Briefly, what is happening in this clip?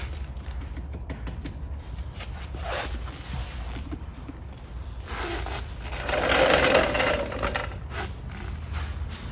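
Vinyl graphic film and its paper mask being handled and peeled on a car door: scattered light scraping and crackling.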